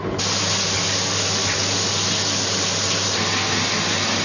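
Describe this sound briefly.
Shower head spraying water.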